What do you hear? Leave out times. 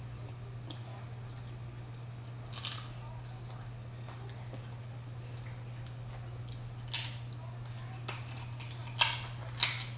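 Crab shells being cracked and picked apart during eating: scattered sharp cracks and clicks.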